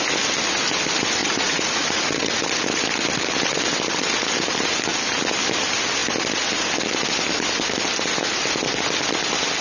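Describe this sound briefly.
Steady rain falling on trees, leaves and undergrowth: a dense, even hiss dotted with countless individual drop hits.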